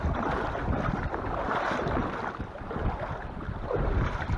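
Wind buffeting the microphone: an uneven rumble and hiss, with water sounds around a small boat and no motor running.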